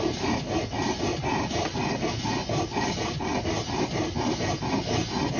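Hand file stroking back and forth over a metal part in quick, regular strokes, about three a second.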